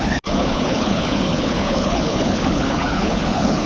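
Waterfall and rocky mountain stream rushing steadily, with faint voices behind it. The sound cuts out for an instant about half a second in.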